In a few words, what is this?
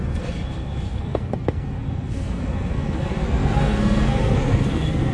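traffic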